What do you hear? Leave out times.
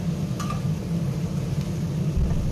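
Metal spatula scraping and knocking against an aluminium wok while stir-frying kailan.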